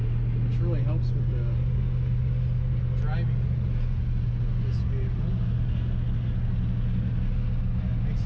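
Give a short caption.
1967 Plymouth Fury III heard from inside the cabin while driving: a steady low engine drone with road noise.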